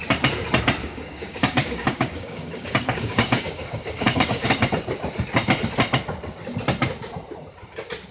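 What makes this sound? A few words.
train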